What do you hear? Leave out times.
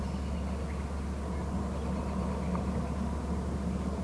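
A steady low hum under a constant background hiss.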